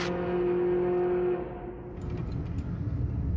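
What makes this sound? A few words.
car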